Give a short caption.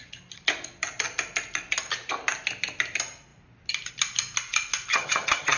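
Metal fork beating egg in a ceramic bowl.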